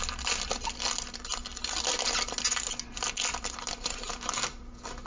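Magic: The Gathering draft booster pack's foil wrapper being torn open and crinkled by hand, a quick run of crackles that dies down about four seconds in.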